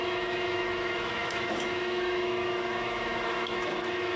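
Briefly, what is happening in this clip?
Thompson 8" x 24" hydraulic surface grinder running with a steady, even-pitched hum while its table traverses on automatic reversing, with a few short sharp clicks.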